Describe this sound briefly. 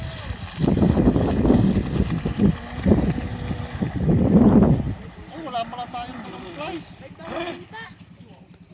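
Indistinct voices of people talking.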